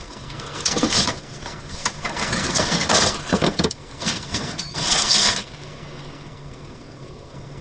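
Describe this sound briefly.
Loose bits of scrap steel clinking and clattering in a plastic tote as gloved hands rummage through it, in irregular knocks throughout, with a steady low hum underneath.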